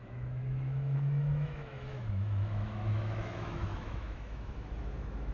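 A car passing on the road: a steady engine hum that drops in pitch about two seconds in, over a hiss of road noise.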